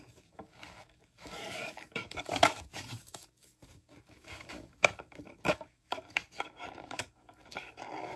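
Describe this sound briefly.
A Pokémon card being worked into a plastic card sleeve: card and plastic scraping and rubbing in several short stretches, with clicks and taps from handling between them.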